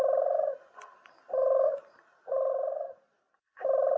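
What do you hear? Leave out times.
Collared doves (puter geni and deruk jawa) cooing.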